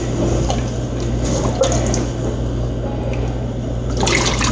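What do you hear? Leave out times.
A spoon stirring creamy chicken broth in a large enamel stockpot: soft sloshing and dripping of the liquid, with light taps of the spoon against the pot.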